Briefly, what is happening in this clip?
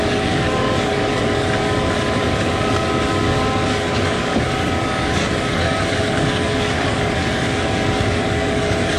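Concrete boom pump truck running under load.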